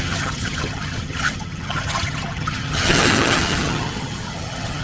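Surf washing onto a sandy beach, with a wave surging and breaking about three seconds in. A steady low hum and wind on the microphone run underneath.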